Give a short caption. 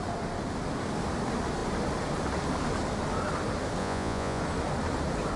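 Class 66 diesel locomotive approaching at the head of a train of hopper wagons, its two-stroke V12 engine a low steady rumble under a hiss like wind, slowly growing louder.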